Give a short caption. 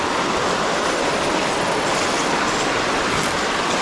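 Steady rush of a shallow river flowing over rocks.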